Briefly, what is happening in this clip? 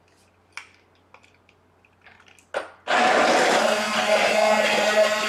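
A few light clicks.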